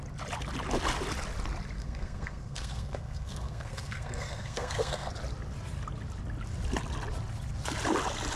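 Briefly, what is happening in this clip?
Water sloshing and splashing as a hooked carp is played close to the bank, over a steady low rumble of wind on the microphone. A few short sharper splashes or knocks stand out.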